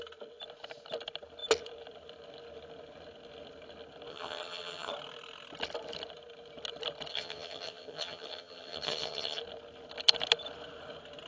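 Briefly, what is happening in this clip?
A bike ridden over a rough dirt trail: frequent knocks and rattles as it jolts over the ground, over a steady hum.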